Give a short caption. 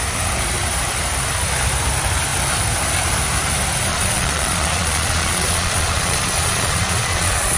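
Steady rushing and splashing of a fountain's water jets falling into a pond, with a continuous low rumble underneath.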